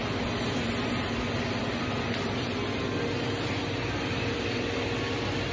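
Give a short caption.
Steady low mechanical hum with several constant low tones.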